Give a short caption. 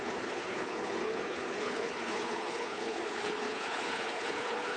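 A pack of winged micro sprint car engines running hard together, several high-revving engine notes layered into one steady, continuous drone.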